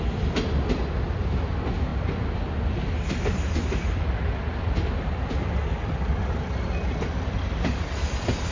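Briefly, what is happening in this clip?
Diesel multiple unit running past at low speed on station tracks: a steady, heavy engine and running rumble with scattered wheel clicks over rail joints.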